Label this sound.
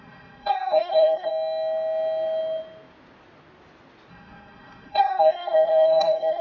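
doorbell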